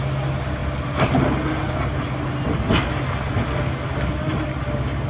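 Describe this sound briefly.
CAT 307E mini excavator's diesel engine running steadily as it works. Several times, stones and gravel clatter and knock as the bucket dumps rock onto a spoil pile.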